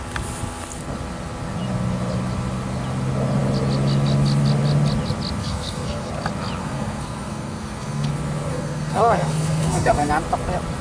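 Low, steady hum of a motor, swelling in for about three seconds, dropping away, then returning briefly about eight seconds in. A quick run of faint high ticks sounds over it in the middle.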